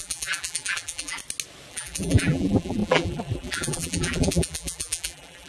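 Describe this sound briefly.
A small hammer tapping quickly and lightly on the head of a steel bolt held in the hand, metal on metal, in several short runs of rapid taps with pauses between them and a few duller knocks.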